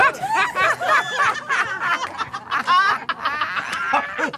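Several people laughing and snickering together, voices overlapping.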